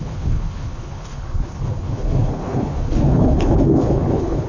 Distant Thunder
Distant rumbling thunder with no rain or other ambient sound.
distant-thunder, far-off-thunder, rumbling-thunder